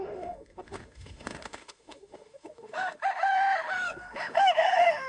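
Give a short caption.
Chickens calling.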